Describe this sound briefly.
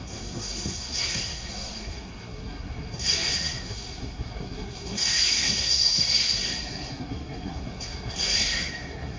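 Passenger train rolling slowly through a station, heard from alongside the coach: a steady rumble of wheels on rail with repeated short bursts of high wheel squeal.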